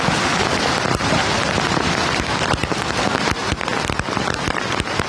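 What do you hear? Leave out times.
Heavy rain pouring down, a dense steady hiss with many sharp taps of drops striking hard surfaces close by.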